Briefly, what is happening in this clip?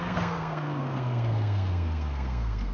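Toyota Celica GT-Four ST205, with its turbocharged 3S-GTE engine and de-cat full exhaust, driving past.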